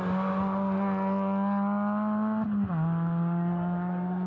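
Suzuki Swift rally car's engine pulling hard under acceleration, its pitch climbing slowly; about three seconds in an upshift drops the pitch, and it climbs again as the car drives away.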